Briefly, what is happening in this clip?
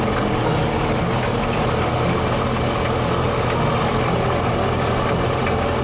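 Heavy diesel truck engine running steadily while the silage trailer unloads chopped forage out of its rear.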